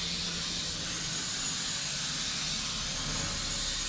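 A steady, even hiss with no breaks or changes.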